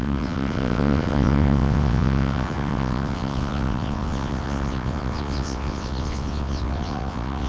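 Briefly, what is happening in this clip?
Outdoor street ambience.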